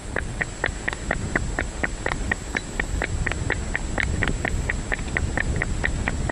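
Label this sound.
horse hooves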